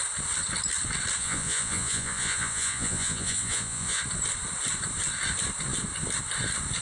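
Close-miked chewing of a mouthful of raw white sesame seeds mixed with passion fruit pulp and seeds: a steady, dense crackle of many small crunches.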